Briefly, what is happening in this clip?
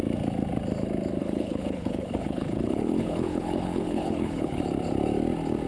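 Trials motorcycle engine running close to the microphone at low, steady revs.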